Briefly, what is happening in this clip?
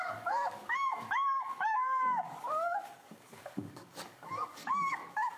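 A Great Dane puppy about 18 days old crying in quick, short, high-pitched yelps while oral dewormer is squirted into its mouth from a syringe.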